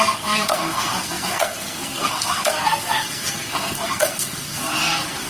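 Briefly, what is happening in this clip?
Cleaver chopping cow leg on a wooden chopping board.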